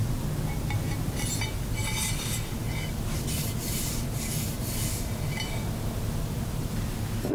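White ceramic divided serving plates scraping and clinking lightly against each other as they are handled and lifted off a stack, then one low knock near the end as a plate is set down on the table.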